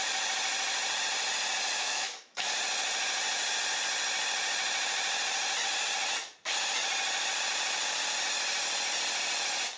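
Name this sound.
paint sprayer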